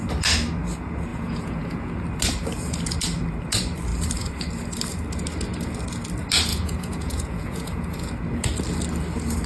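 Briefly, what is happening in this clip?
Victorinox Swiss Champ Swiss Army knife's blades and tools snapping open and shut against their backsprings: about ten sharp metal clicks at uneven intervals, each with a brief ring, with faint scraping ticks between them.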